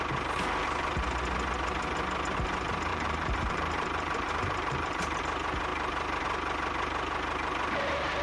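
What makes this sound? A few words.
tractor engine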